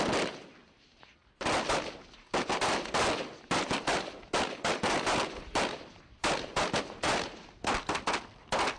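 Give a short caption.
Rifle fire from several shooters on a firing line: sharp shots in quick, overlapping strings with short pauses between volleys.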